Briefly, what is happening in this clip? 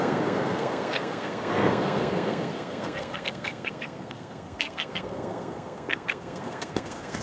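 A flock of gulls squabbling over thrown food, giving clusters of short, squeaky cries over the steady wash of breaking surf.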